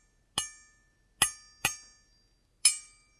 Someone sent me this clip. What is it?
metal-multi-hits
metal metali metallic percussion hit impact
impact, percussion, metallic, metal, metali, hit